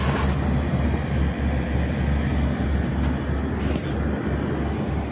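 LG package air-conditioning unit running with its compressors and condenser fans on: a steady rumble with a low hum. Two brief hissy sounds come through, one just after the start and one about three and a half seconds in.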